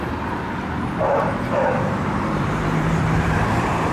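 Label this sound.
dog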